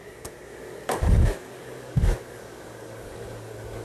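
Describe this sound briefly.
Table saw coasting down after being switched off.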